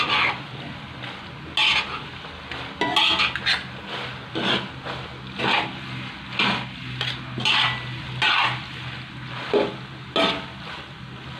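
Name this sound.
spatula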